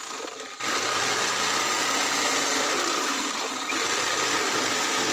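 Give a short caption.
Electric jigsaw cutting through a plywood panel.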